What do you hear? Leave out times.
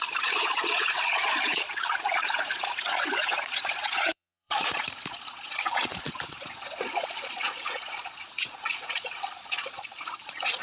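Water sloshing and splashing as a gold pan is swirled and shaken by hand in shallow stream water, washing fine sand and mud.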